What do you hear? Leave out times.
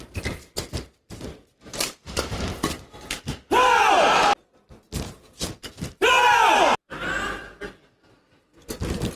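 Badminton rackets striking a shuttlecock in fast doubles rallies: sharp hits echoing in a large arena over crowd noise.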